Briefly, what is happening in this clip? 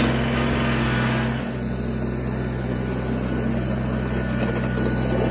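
Kubota BX compact tractor's diesel engine running steadily while it works snow with a rear blade.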